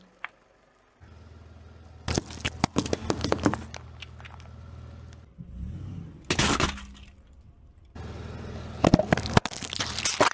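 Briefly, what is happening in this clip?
A car tyre rolling over and crushing objects one after another. It makes a string of separate crunches, cracks and pops, about eight in all, with a low steady hum between them.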